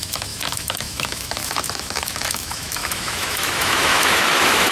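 Rain beginning to fall: scattered drops ticking at first, then building into a steady, swelling patter of rain that grows louder over the last couple of seconds.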